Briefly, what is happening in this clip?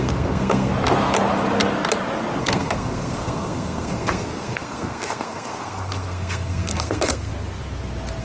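Scattered light clicks and taps of a Phillips screwdriver and hands working small screws into a scooter's plastic front panel, over a low steady background hum.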